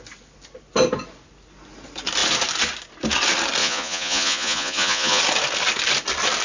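Baking paper crinkling and rustling as gloved hands press and shape a mound of minced beef on it, starting about three seconds in. A single sharp knock about half a second in.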